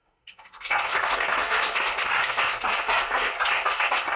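Audience applauding: scattered claps start about half a second in and quickly swell into steady, dense clapping.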